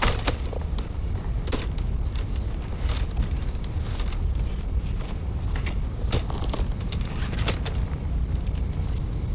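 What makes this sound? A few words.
cricket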